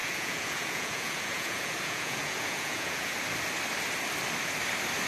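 Waterfall's falling water making a steady, even rushing noise.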